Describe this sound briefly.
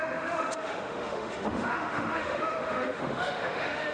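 Voices calling out in a large, echoing sports hall during a wrestling bout.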